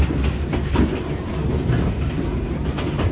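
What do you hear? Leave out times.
Railroad car rolling along the track, heard from aboard an open car: a steady low rumble with irregular clicks and knocks from the wheels on the rails.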